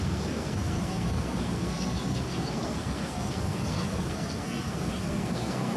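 Outdoor ambience: a steady low rumble with many faint, short high chirps scattered through it. The cat makes no sound.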